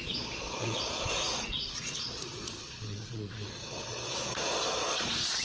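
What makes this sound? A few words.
cobra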